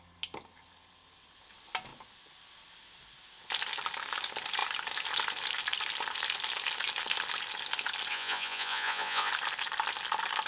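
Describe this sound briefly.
Tempura deep-frying in hot oil in a small saucepan.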